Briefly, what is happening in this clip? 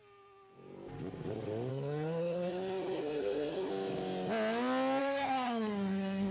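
Suzuki race motorcycle engine launching from a standing start: a quieter steady engine note.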